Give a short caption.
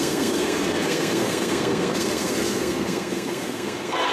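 Freight train passing close by: steel wheels rumbling and clattering over the rails beneath covered hopper cars, growing louder, with a few sharp clicks.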